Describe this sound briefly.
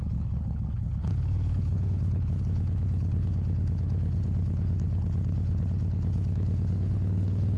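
Harley-Davidson Softail's 124-cubic-inch S&S Evo V-twin pulling under throttle, its pitch climbing slowly.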